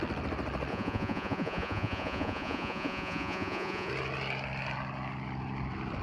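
Robinson R44 helicopter flying low overhead and away, its rotor chop and engine running steadily and loud. The pitch slides down as it passes over, about two and a half to four and a half seconds in.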